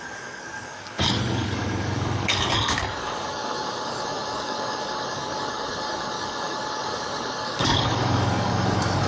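Garage-door-opener motor of a homemade brass annealing machine hums for about two seconds as it turns the case wheel to its next position, ending in a few metallic clinks as the wheel stops. A steady torch hiss follows while a brass case spins in the flames, and the motor hums again near the end.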